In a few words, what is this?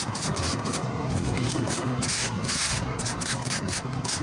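scraping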